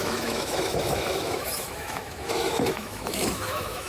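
A few sharp knocks and scrapes of a 1/10-scale RC rock crawler working over rock on a steep climb. The loudest knock comes near three seconds in, a smaller one about a second in.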